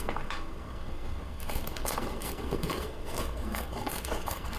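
Product packaging being handled and opened by hand: irregular rustles and small sharp clicks.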